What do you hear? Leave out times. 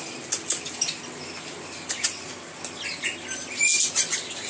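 Scattered close-up clicks, smacks and light feather rustling as an African grey parrot nuzzles against a man's face at the microphone.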